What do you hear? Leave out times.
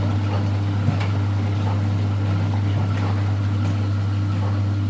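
Miele Novotronic W 980 front-loading washing machine in its wash phase, the drum turning and tumbling the load. Throughout there is a steady low hum with faint irregular knocks and splashes.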